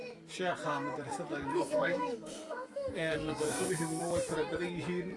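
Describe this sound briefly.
A man speaking into a microphone, amplified.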